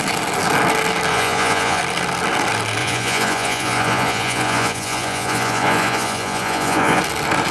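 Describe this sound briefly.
Oxyacetylene torch flame hissing steadily while it heats a brazed copper tubing joint to unbraze it from an air-conditioner capillary tube.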